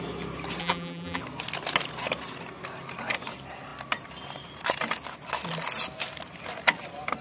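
Plastic packet crinkling and crackling in someone's hands, with irregular sharp crackles from about a second in as the packaging is handled.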